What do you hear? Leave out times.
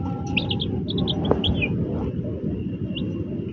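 Young chicken chicks peeping: short high chirps that come in scattered clusters, some falling and some rising in pitch, over a steady low background noise.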